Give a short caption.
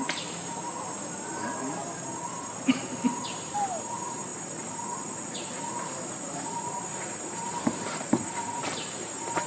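Steady, high-pitched drone of forest insects.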